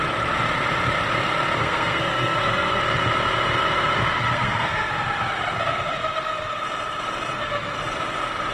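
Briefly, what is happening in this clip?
Sodi kart's 390cc four-stroke engine heard from onboard while racing.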